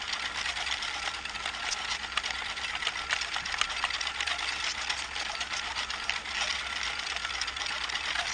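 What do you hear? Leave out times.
Model bucket elevator running steadily, a small electric gear motor driving its chain of plastic buckets through black granules: a dense, even rattle of clicking buckets and trickling grains over a faint steady motor whine.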